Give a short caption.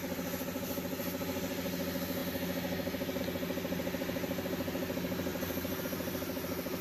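A machine running steadily at constant speed: a continuous, even drone that does not change.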